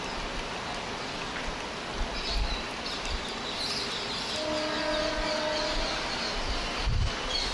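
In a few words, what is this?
train horn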